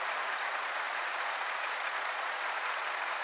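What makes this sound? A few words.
applause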